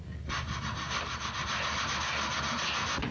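A dry, rasping scrape that runs steadily for about three seconds with a fine, rapid grain, stopping shortly before a single sharp click near the end.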